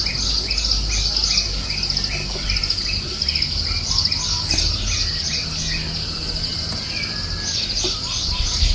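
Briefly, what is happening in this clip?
Insects drone steadily at a high pitch. Over the drone come several bursts of rapid, repeated bird chirps.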